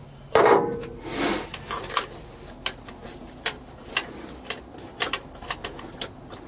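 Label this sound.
ratchet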